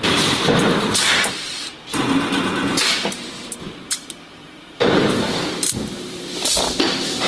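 Metal-working factory noise: stainless steel parts clatter and scrape as they are handled, with a press working the strainer baskets. Irregular bursts of clatter and sharp clicks, with quieter gaps, run over a steady machine hum.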